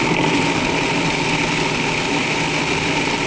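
Countertop food processor running steadily, grinding panko, cornflake crumbs, sun-dried tomatoes and lemon peel into a crumb topping: an even motor whine under a dense whirring rush. It cuts off suddenly at the end.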